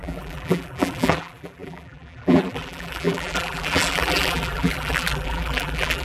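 Crumpled brown packing paper and plastic wrap rustling and crinkling as they are pulled out of a cardboard shipping box, after a few sharp clicks and knocks in the first second or so.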